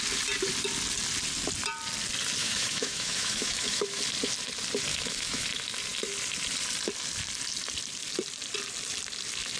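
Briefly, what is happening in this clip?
Sliced onions sizzling in hot oil in an aluminium pot, sautéed toward golden brown. A metal ladle stirs them, with frequent short scrapes and ringing knocks against the pot.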